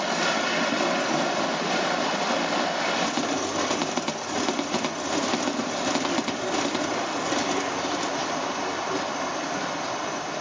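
Gauge 1 model trains running on the layout's track, a steady rolling rumble of wheels on rail, with a run of light clicks about halfway through.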